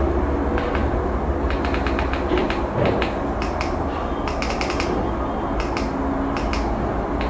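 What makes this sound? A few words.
button clicks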